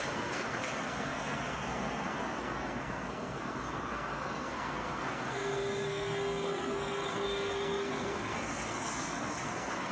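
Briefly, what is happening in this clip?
Tram running noise heard from inside the car.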